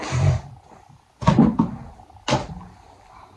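A few sharp knocks, the loudest about one and a half seconds in, with a short rustle before it, over a faint steady hum.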